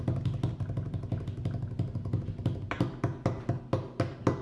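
Suspense drum roll: rapid, even taps of hands drumming on a tabletop, with a few harder hits about three seconds in.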